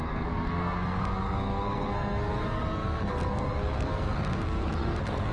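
Sportbike engine at full throttle down a racetrack straight, its pitch climbing steadily with quick upshifts about two and a half and four and a half seconds in, over heavy wind rush, as heard through a helmet microphone tucked behind the chin bar at speeds near 180 mph.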